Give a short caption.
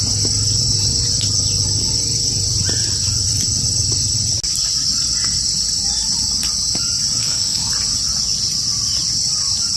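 Steady, high-pitched chorus of insects.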